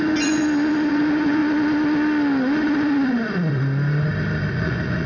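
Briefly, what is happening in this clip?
Turbocharged Honda four-cylinder engine of a Super Formula single-seater, heard from on board, running at steady held revs.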